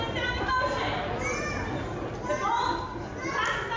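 Several children's voices talking and calling out at once, high and overlapping, with no clear words.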